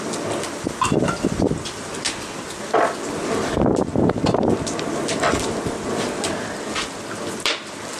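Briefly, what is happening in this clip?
Wood fire crackling in an open brick mangal.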